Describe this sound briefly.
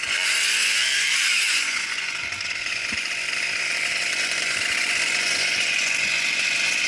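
Husqvarna T540 XP top-handle two-stroke chainsaw running.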